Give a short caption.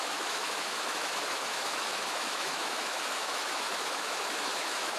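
Shallow rocky stream flowing over and between moss-covered stones: a steady, even rush of running water.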